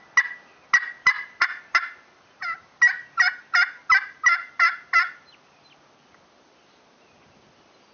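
Turkey yelping: a run of about fourteen sharp, loud yelps, six then a short pause and eight more, each note dropping in pitch.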